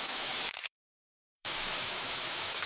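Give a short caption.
Steady rushing of flowing water, even and unbroken.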